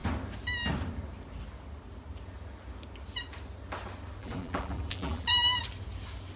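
A cat giving short, high meows: one about half a second in, a faint chirp-like one midway, and a slightly longer one near the end, with a few soft knocks and rustles between them.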